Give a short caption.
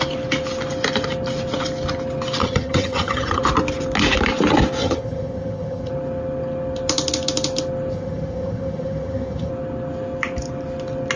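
Cardboard box and plastic bottle being handled and opened: scattered taps, clicks and short crinkling rustles.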